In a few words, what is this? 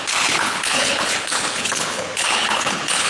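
table tennis ball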